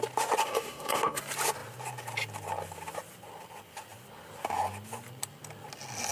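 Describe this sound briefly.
Snap-off craft knife cutting book cloth along a turn-in gauge: irregular scratching strokes mixed with clicks and light taps of tools being handled.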